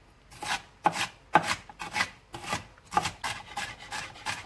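Chef's knife slicing a red bell pepper into strips on a plastic cutting board: a run of quick cuts, two or three a second.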